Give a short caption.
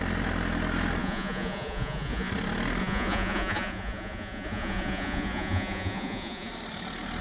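JCB backhoe loader's diesel engine running under working load while its front bucket carries soil and tips it into a trench.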